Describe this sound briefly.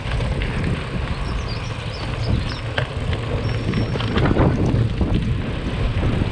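Mountain bike riding along a dirt trail, heard from the handlebars.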